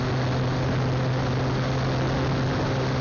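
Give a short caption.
Webra Speed 55 two-stroke glow engine on nitro fuel, swinging a 13x4 APC propeller, running loud and steady at flying power, heard up close from a camera mounted on the model plane. Its pitch shifts slightly a few times as the plane manoeuvres.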